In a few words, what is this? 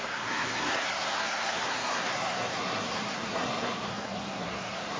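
water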